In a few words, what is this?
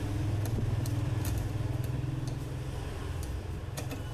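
tweezers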